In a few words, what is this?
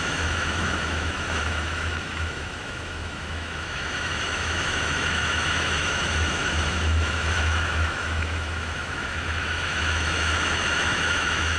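sea waves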